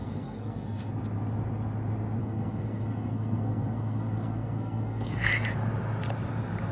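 Steady engine and road hum inside the cabin of a moving car. A brief high-pitched squeak comes about five and a half seconds in.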